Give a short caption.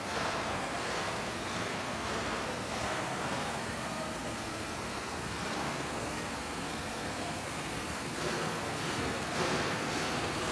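Steady, even hiss of factory-hall background noise in a large bus assembly plant, with no single machine standing out.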